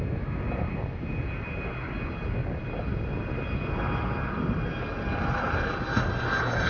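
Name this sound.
aircraft engine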